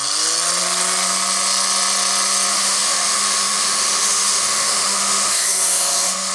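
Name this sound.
drill sharpener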